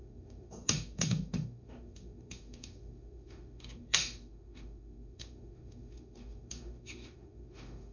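AR-15 stock and buffer-tube parts clicking and knocking as they are handled and pressed together by hand while a rear QD sling mount is fitted. A quick cluster of knocks comes about half a second in, a single sharp click a little before the middle, then lighter ticks.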